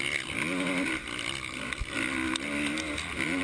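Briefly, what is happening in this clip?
A 450-class motocross bike's engine, heard up close from a camera mounted on the bike, revving hard and repeatedly rising and falling in pitch as the rider works the throttle and gears.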